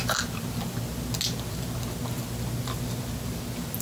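Hard candy being bitten and chewed, with a few short crunches in the first half second and another about one and a half seconds in, over a low steady hum.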